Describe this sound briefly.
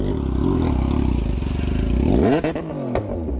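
Motorcycle engine revving.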